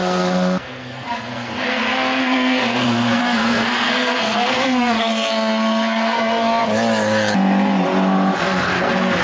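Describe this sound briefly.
Rally car engines running hard at high revs as the hatchbacks drive through on a tarmac stage, the pitch rising with each rev.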